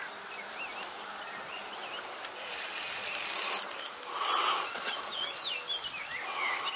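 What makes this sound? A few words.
insects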